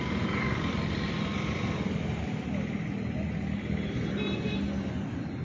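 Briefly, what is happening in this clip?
Steady outdoor street noise, traffic and engines running, with voices in the background.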